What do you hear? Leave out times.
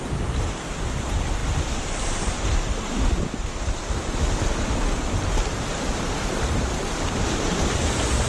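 Sea surf breaking and washing over rocks, a steady rushing wash, with wind buffeting the microphone.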